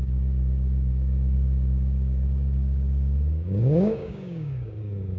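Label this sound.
car exhaust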